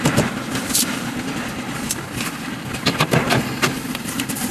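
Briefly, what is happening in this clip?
Knocks, taps and clicks of particleboard flat-pack cabinet panels being handled and fitted together.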